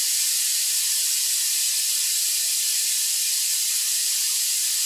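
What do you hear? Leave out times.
A steady high hiss at an even level.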